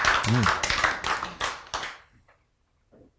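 Hands clapping in a quick, even run of sharp claps that fades out a little over one and a half seconds in, leaving only faint small sounds.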